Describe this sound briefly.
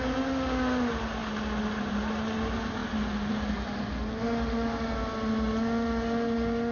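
Countertop blender motor blending yellow fruit juice.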